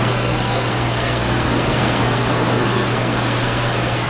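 Room tone through the microphones: a steady low hum with an even hiss underneath.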